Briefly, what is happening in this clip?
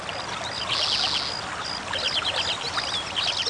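Looped nature ambience: running water with birds chirping and trilling.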